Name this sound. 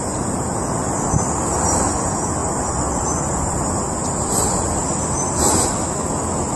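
insects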